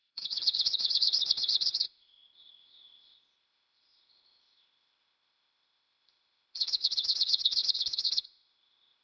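Dark-eyed junco singing two rapid, even trills of high notes on one pitch, each just under two seconds long, about six seconds apart. A few faint soft notes come between them.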